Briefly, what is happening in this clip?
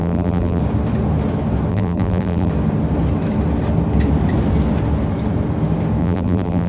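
Steady drone of a bus on the move, heard from inside the passenger cabin: engine hum and road noise, with no breaks.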